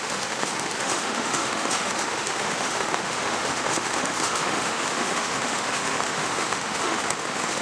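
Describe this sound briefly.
Steady rain falling, with many individual drops ticking on nearby surfaces.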